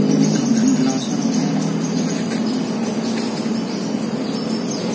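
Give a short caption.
Steady high-pitched insect drone from the riverside vegetation.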